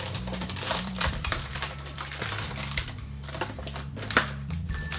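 Hands rummaging through craft supplies: a quick, irregular run of small clicks, taps and rustles of paper and plastic, with a few louder ticks.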